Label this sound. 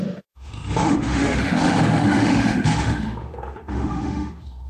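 lion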